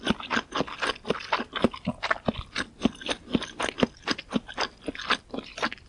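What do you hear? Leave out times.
Close-miked chewing of soft Korean fish cake (eomuk) soaked in spicy broth.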